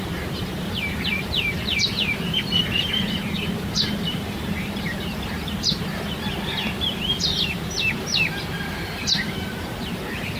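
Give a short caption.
Birds chirping faintly.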